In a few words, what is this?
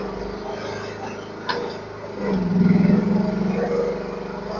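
excavator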